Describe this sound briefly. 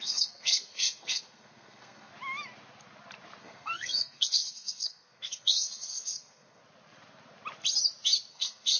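An infant macaque crying in four bouts, each a rising squeal that breaks into shrill, harsh screeches, typical of a hungry baby begging to nurse.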